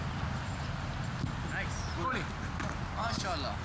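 A soccer ball being kicked once on the pitch, a sharp thump about one and a half seconds in, with players' shouts and calls across the field after it.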